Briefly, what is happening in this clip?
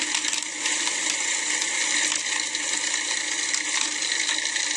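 Cuisinart Pro Classic food processor running steadily, its blade chopping raw cauliflower, parsnip and almonds, with scattered ticks of pieces striking the bowl. The bowl is heavily loaded, so the processing is slow.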